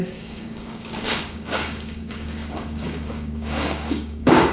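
Plastic packaging rustling and crinkling in a few short bursts as parts and the owner's manual are handled and pulled from their wrapping. The loudest rustle comes near the end.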